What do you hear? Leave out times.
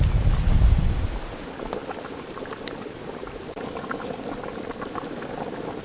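Thick curry gravy simmering in a large pot.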